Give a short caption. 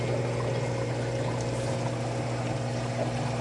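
Aquarium filtration running: water pouring and trickling steadily through the filter, over the constant low hum of a circulation pump.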